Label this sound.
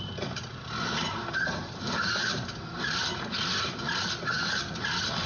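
tire squeal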